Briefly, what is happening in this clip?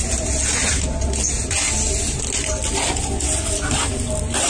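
Steel plastering trowel scraping and spreading cement mortar on an AAC block wall, in irregular short rasping strokes.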